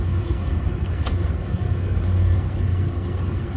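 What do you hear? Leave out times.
A steady low mechanical hum runs throughout. Over it come a few sharp taps and short breaths from a man doing push-up burpees on stone pavers.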